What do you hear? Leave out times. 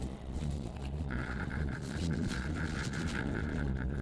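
Riding a chairlift: wind buffeting the microphone as a continuous low rumble.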